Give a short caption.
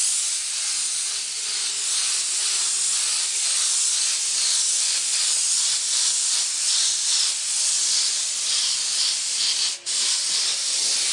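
Compressed-air paint spray gun hissing steadily as it sprays paint onto a bus chassis.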